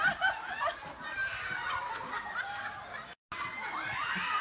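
Several people laughing and giggling, with bits of chatter mixed in; the sound cuts out for a split second about three and a half seconds in.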